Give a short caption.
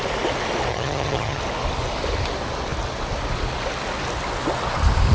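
Small waves breaking and washing up a shingle beach in a steady rush.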